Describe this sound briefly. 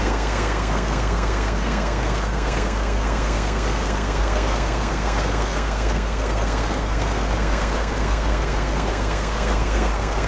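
Narrowboat engine running steadily under way.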